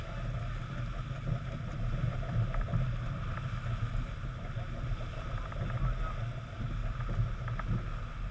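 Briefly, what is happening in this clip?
Steady wind buffeting the microphone over the rush of water along the hull of a heeled racing yacht under sail.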